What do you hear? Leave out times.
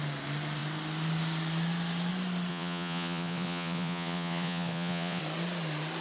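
Turbocharged diesel engine of an International hot farm pulling tractor at full throttle under the load of the sled, its pitch wavering up and down.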